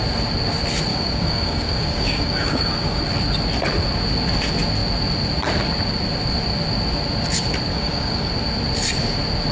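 Crickets trilling steadily at a high pitch, with a few sharp knocks over it, a louder one about three and a half seconds in and the loudest about five and a half seconds in.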